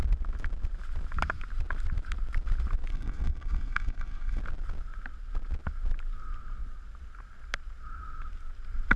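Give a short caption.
Mountain bike riding fast down a wet dirt trail, heard from a camera on the rider: constant wind rumble on the microphone, a steady hiss of tyres on wet dirt, and a dense run of knocks and rattles as the bike goes over roots, rocks and ruts.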